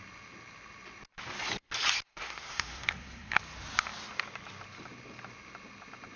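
Handheld camera being moved and handled. A loud rushing scrape comes about one to two seconds in, broken by brief dropouts, and is followed by scattered clicks and taps over a low steady hum.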